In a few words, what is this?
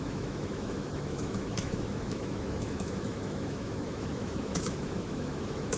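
keyboard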